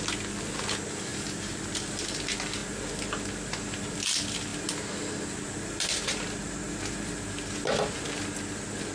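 Baked flaky layered pastry (Sivas katmer) being pulled apart by hand, its crisp crust crackling and snapping in scattered short crackles, loudest about three and a half, five and a half and seven and a half seconds in.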